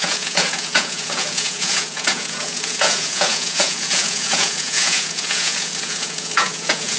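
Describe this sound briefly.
Canned tuna frying in a gate-marked cast iron skillet.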